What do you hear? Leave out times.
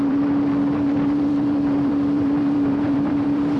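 Boat engine running at a steady high speed with one unchanging tone, over a rushing haze of wind and water.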